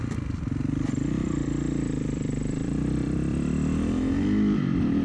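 Snowbike engine (a dirt bike converted with a snow track) running under throttle as it pulls along a snowy trail, its pitch rising and falling with the throttle.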